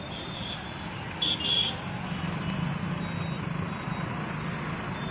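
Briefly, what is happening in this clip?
Street traffic at a busy junction: a bus, auto-rickshaws and motorbikes running past.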